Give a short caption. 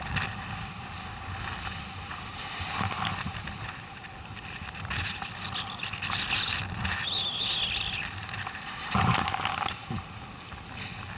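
Surf and churning whitewater rushing and sloshing around a kayak riding through breaking waves, with scattered sharp knocks and splashes against the hull.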